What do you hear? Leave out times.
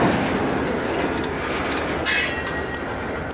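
Slow-moving freight train cars rolling on jointed track.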